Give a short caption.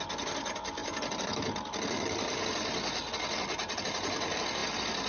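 Wood lathe spinning a wooden cylinder while a hand-held chisel cuts into it.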